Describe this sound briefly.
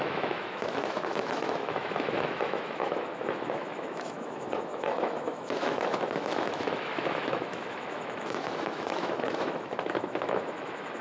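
Aerial firework shells bursting in quick succession: sharp bangs at irregular intervals over a continuous crackle.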